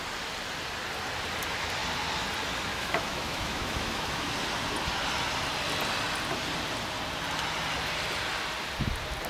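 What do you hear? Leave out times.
Steady hiss.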